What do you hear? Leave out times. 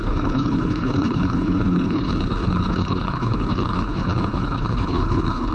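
Racing go-kart engine running hard, heard onboard.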